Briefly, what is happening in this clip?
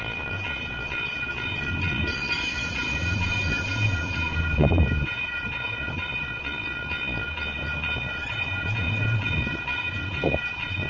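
Double-stack intermodal container train rolling past at speed, its well cars giving a steady rumble with a few sharp knocks.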